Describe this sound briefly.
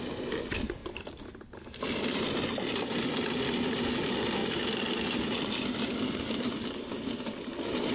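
A 1/6-scale Armortek Tiger I model driving on its metal link tracks: the 24-volt electric drive motors and gearing whir and the tracks clatter. The tracks are running slack, with a link too many on each side.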